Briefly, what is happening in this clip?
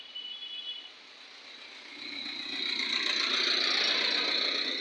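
Road traffic heard from a moving vehicle.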